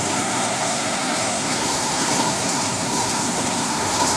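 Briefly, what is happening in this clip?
Tractor engine running steadily, driving a small PTO-powered round baler that is packing sugarcane bagasse into a bale, with the baler's steady mechanical whir.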